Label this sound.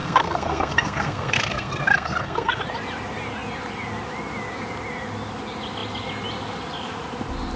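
birds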